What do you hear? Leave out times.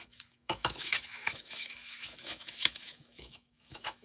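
Patterned paper being folded and rubbed flat along its score lines on a cutting mat: a dry rustle and rubbing, broken by many scattered light clicks and taps.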